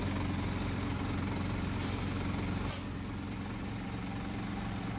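Scania P360 truck's diesel engine idling steadily, with a short sharp click about three seconds in.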